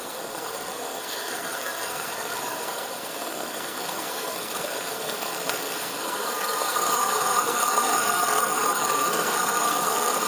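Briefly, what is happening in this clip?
Steam-hauled passenger train running slowly over curved station track, with wheels squealing and a few clicks over rail joints.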